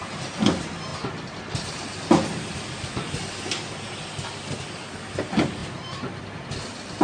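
Automatic jerrycan filling and capping line running, with a steady mechanical hum and hiss. Four sharp clunks sound at uneven intervals through it, the loudest about two and a half seconds in.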